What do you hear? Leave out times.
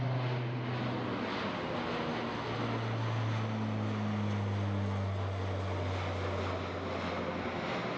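Lockheed C-130 Hercules four-engine turboprop flying low overhead: a loud, deep propeller drone whose pitch drops as it passes overhead and moves away.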